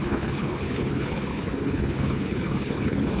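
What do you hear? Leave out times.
Single-turbine AS350 Écureuil helicopter running on the ground with its rotors turning: a steady rotor beat under a constant high turbine whine.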